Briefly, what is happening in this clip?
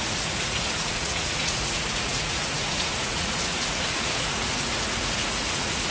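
Heavy rain pouring down steadily, an even hiss that does not let up.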